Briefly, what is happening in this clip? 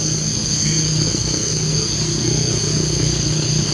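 Forest insects shrilling steadily in two high-pitched bands, over a low steady hum.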